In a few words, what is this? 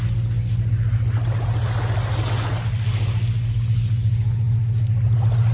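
waves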